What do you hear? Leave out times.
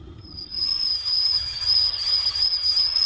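Kettle whistle shrilling at the boil.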